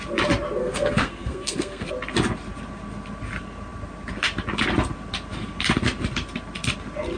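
Soft, scattered rustles and clicks of paper being handled: stickers and album pages being shuffled and turned by hand.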